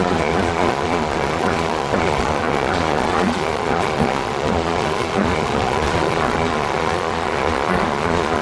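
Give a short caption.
Tram running along its track, heard from inside the cab: a steady rumble of wheels and motors.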